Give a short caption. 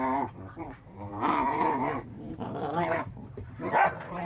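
German shorthaired pointers squabbling. First come a few drawn-out, wavering growling and whining vocalizations.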